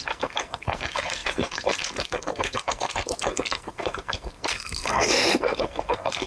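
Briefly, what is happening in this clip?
Close-miked wet eating.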